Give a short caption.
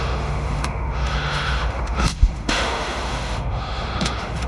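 Porch demolition by hand.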